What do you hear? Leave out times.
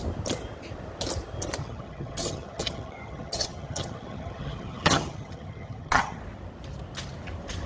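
Many sharp clicks and taps, typical of honor guard drill with metal-heeled boots and rifles on stone.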